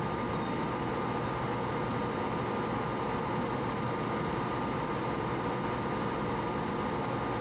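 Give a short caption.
A small electric fan running: a steady whir with a thin, steady whine over it.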